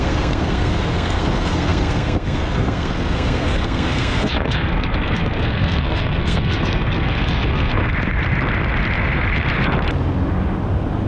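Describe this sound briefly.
Wind rushing over the microphone of a moving scooter, with road and engine noise beneath.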